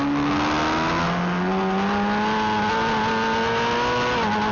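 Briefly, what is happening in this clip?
Onboard sound of a 600 cc superstock racing motorcycle's engine at race pace: revs fall as the bike slows for a corner.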